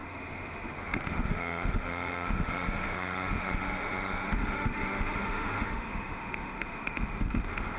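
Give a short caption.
Small 60/80cc motor-bike engine running under way, its pitch rising and falling as the rider speeds up and eases off.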